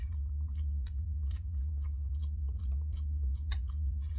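A person chewing a mouthful of tteokbokki, spicy Korean rice cakes, with close-up wet mouth clicks and smacks scattered irregularly, over a steady low hum.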